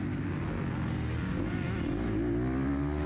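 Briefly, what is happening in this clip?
KTM 250 SX-F's single-cylinder four-stroke engine, heard from the rider's own bike, revving hard and repeatedly rising and falling in pitch as the throttle is opened and closed and gears are changed.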